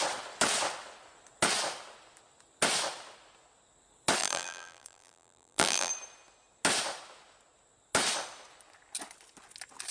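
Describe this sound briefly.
Pistol shots in a rapid, uneven string, often two in quick succession, each a sharp crack with a short echo, as the shooter fires a timed practical-shooting stage.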